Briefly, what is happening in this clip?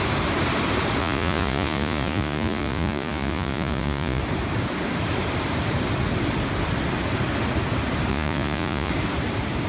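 The New River in flood, its muddy high water rushing through churning rapids and standing waves in a steady, unbroken rush of noise.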